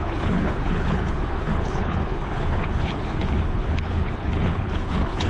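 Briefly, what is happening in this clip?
Steady wind rush buffeting the microphone of a bicycle-mounted action camera while riding, heaviest in the low end.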